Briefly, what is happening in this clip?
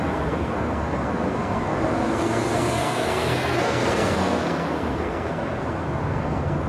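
Steady urban street noise of distant road traffic.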